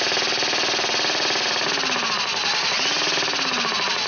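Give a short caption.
Cordless drill running at speed, spinning a homemade alternator built from a Honda TRX300EX flywheel and stator. The off-balance chuck piece makes the spinning assembly wobble, giving a loud, steady rattle. It starts abruptly a moment in.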